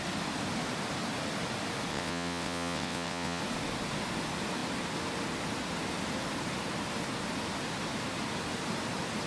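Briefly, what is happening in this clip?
Waterfall.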